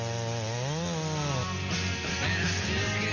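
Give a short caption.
Stihl MS660 two-stroke chainsaw running in an Alaskan chainsaw mill, ripping a log of red stringybark.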